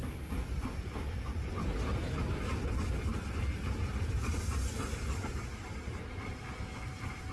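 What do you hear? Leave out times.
BR Standard Class 4 4-6-0 steam locomotive No. 75069 hissing steam over a low rumble as it moves slowly past.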